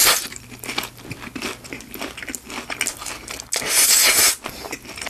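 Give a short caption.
Close-miked eating of cream carbonara buldak spicy instant noodles.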